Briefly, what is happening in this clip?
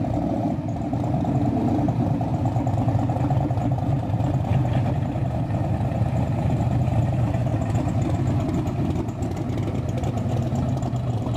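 Supercharged pro street muscle-car engines idling and revving lightly as the cars drive slowly past.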